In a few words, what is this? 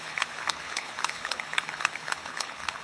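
applause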